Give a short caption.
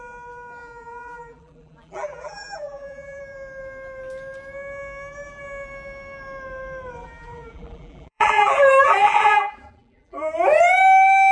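Two long howls, each sliding slowly down in pitch, from a small white animal.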